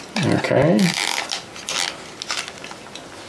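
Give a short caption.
Off-camera handling noise.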